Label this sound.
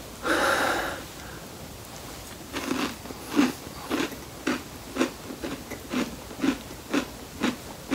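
chewing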